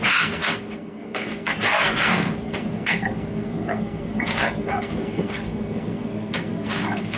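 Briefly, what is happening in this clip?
Three-week-old American Bully puppies whimpering and squeaking in short, scattered bursts as they crawl about.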